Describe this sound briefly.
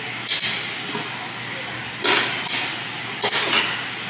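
Computer mouse buttons clicked about half a dozen times, mostly in quick pairs of sharp clicks, as folders and windows are opened and closed.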